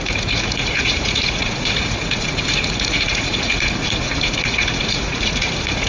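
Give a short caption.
Underwater ambience heard through a GoPro's waterproof housing: a steady, dense crackling of small clicks and pops, with a few louder clicks now and then.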